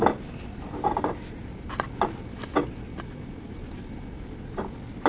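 Scattered light taps and clicks at irregular intervals, from a block of butter in its wrapper being rubbed over a frying pan to grease it.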